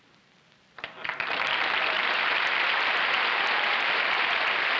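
A brief hush, then a studio audience breaks into applause about a second in and keeps clapping steadily.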